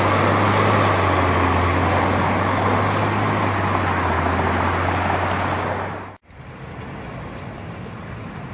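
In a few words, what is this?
jet engine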